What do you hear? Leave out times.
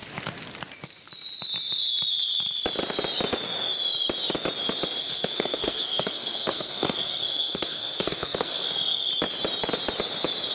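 Firework display: a dense, continuous crackle and popping of aerial bursts, under a run of overlapping high whistles that each drop slightly in pitch.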